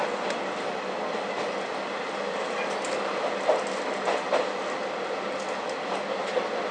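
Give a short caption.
KiHa 40 diesel railcar heard from inside the carriage, running steadily along the line.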